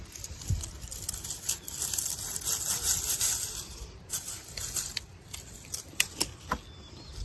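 Rustling of dry leaves and forest litter as morel mushrooms are cut from the ground with a knife and handled into a plastic bucket, with a few sharp clicks in the second half.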